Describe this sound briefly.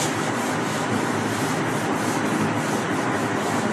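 Whiteboard being wiped clean with an eraser: a continuous run of repeated rubbing strokes across the board.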